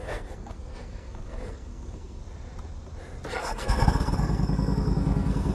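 2012 Yamaha Road Star Silverado's 1,700 cc V-twin running low and lumpy, then opened up about three seconds in as the bike pulls away, becoming much louder with a strong fast pulsing beat. The sound is exhaust with air rush from an aftermarket intake on top.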